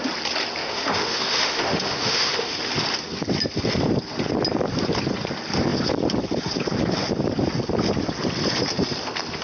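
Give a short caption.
Wind buffeting the microphone over water splashing and sloshing against a small boat's hull, swelling and easing in gusts.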